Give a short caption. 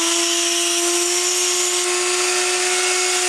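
Birds chirping outdoors with a few small handling clicks.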